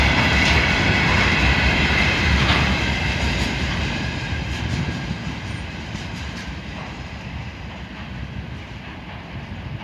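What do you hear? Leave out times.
Loaded wagons of a heavy iron ore pellet freight train rolling past: a steady rumble and clatter of wheels on rail.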